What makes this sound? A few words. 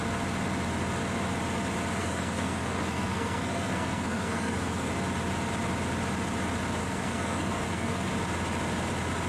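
ship engine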